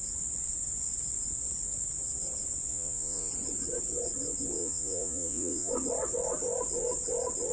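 Steady high-pitched drone of forest insects, with a run of quick repeated low bird notes from about two seconds in until near the end.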